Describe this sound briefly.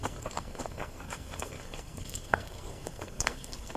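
A person chewing momos (meat dumplings in chili sauce), with many short, irregular wet clicks and smacks of the mouth.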